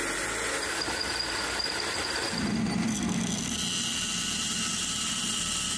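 Cordless drill boring a hole through aluminum angle stock; about two and a half seconds in it gives way to a band saw running as the aluminum angle is pushed into its blade, with a steady high whine.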